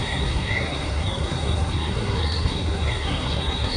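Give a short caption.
Rainforest ambience: a steady high insect drone.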